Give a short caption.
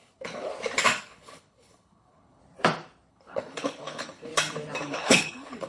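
Cardboard box and paper wrapping rustling as items are pulled out by hand, with a few sharp knocks and clinks of crockery.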